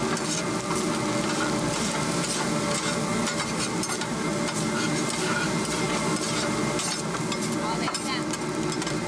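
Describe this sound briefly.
A large batch of pork fried rice being stir-fried in a wok. A metal spatula scrapes and clatters against the wok in quick, continuous clicks over steady sizzling.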